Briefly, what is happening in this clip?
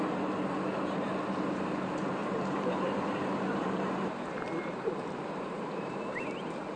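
A ship's engine hums steadily under a noisy outdoor haze with crowd voices and wind on the microphone.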